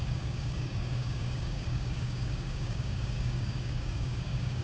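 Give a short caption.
Steady Airbus A380 cabin noise: an even rush with a strong low hum that never changes.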